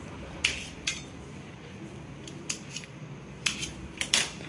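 Kitchen knife cutting through soft ragi idlis on a stainless steel plate, the blade clicking against the metal plate in short sharp taps several times.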